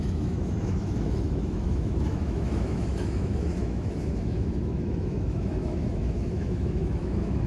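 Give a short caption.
Freight train of covered hopper cars rolling past: a steady rumble of wheels on rail.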